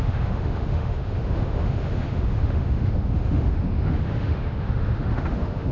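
Airflow buffeting the microphone of a camera mounted on a hang glider in flight: a steady, heavy low rumble of rushing wind.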